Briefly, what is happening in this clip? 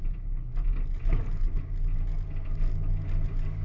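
Off-road vehicle engine running under load as it drives through mud, a steady low rumble with scattered knocks and scrapes from the ground.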